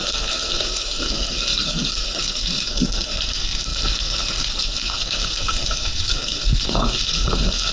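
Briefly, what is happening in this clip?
Underwater ambience picked up by a camera housing on a speargun.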